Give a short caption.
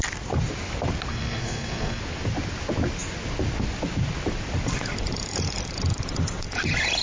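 Water slapping against a small fishing boat's hull with a steady rush of wind on the microphone, over scattered clicks and taps from handling a spinning rod and reel.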